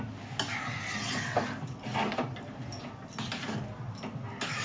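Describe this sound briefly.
A spatula stirring thick khichuri in an aluminium kadai, scraping along the pan with sharp knocks against its side.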